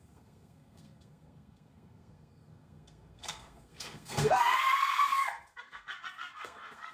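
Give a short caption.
A short knock.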